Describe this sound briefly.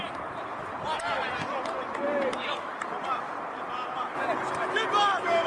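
Voices shouting and calling during a football match, scattered and overlapping, over steady outdoor background noise.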